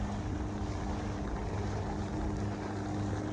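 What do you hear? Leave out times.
Push boat's engine running steadily under load as it shoves a barge, with water wash from the wake and wind on the microphone.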